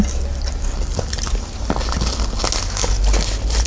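Dry, crisp nori seaweed sheet crinkling and crackling as it is folded and rolled by hand, with many small sharp crackles and one louder snap a little before three seconds in.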